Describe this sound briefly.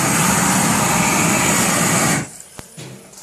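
Propane burner torch flame burning with a steady loud rush as it chars the surface of timber posts.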